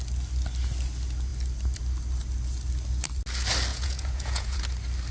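Dry pine needles and leaf litter rustling and crackling as mushrooms are picked by hand and knife. Scattered clicks, then a louder rush of rustling about four seconds in, over a steady low rumble.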